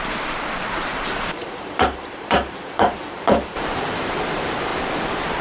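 Firewood being chopped: four sharp wooden strikes about half a second apart, over a steady rushing background.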